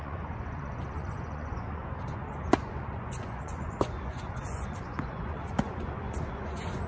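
Tennis ball being struck by rackets and bouncing on a hard court during a singles rally: a few sharp pops, the loudest about two and a half seconds in and others about three and a half and five and a half seconds in, over a steady outdoor background.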